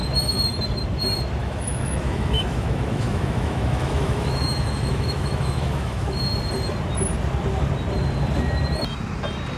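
Slow, crowded road traffic: motorcycle and car engines running steadily with a low rumble, and a few short high-pitched beeps now and then. The rumble eases off about nine seconds in.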